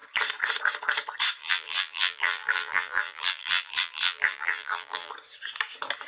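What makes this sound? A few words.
spray bottle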